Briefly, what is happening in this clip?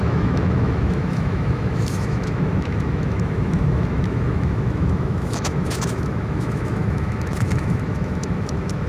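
Steady cabin noise of a car cruising at about 100 km/h: low engine hum mixed with tyre and wind noise.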